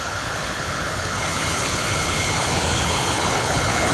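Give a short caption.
Handheld hair dryer switched on and blowing a steady stream of air into a charcoal-fired clay furnace as its blower.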